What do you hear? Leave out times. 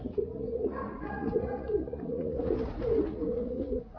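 Pigeons cooing, with many low calls repeating and overlapping.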